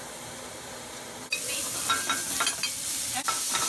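Diced vegetables sizzling in a pan on a gas burner while a spoon stirs them, with a string of sharp clinks and scrapes against the pan. The sizzling and clinking set in about one and a half seconds in, after steady kitchen background noise.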